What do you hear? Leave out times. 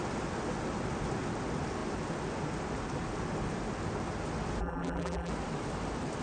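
Steady rain falling during a severe thunderstorm, an even, unbroken hiss with no thunder heard.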